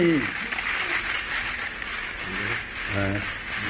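Many press cameras' shutters clicking rapidly and continuously, with short shouted calls from photographers at the start and again after about three seconds.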